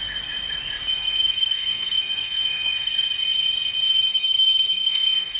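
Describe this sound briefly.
Chorus of tropical forest insects: several high-pitched buzzing trills held steady and overlapping.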